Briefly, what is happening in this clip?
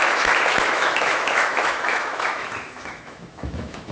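Studio audience applauding.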